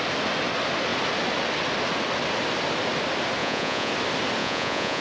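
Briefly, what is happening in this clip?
Mountain stream rushing over boulders in small cascades: a steady rush of water.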